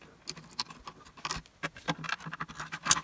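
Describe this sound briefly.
Plastic CD player disc tray and mechanism parts being handled by hand: scattered faint clicks and scrapes.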